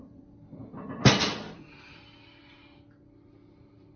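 A 455 lb barbell loaded with rubber bumper plates set down on the floor: one loud thump about a second in, with a short rattle dying away over about half a second.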